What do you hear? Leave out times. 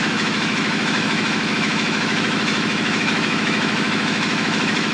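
Compressed air at 100 psi hissing steadily out of an open-center steering control valve held in neutral, over a motor running steadily with a low, rapidly pulsing hum.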